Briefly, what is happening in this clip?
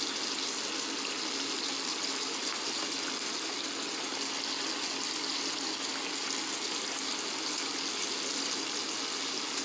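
Floured hog maw frying in hot vegetable oil in a skillet on high heat: a steady sizzle with scattered pops and crackles.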